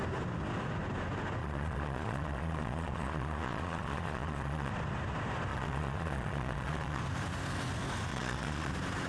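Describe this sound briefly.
A car on the move: a steady low rumble of engine and road noise, even and unbroken.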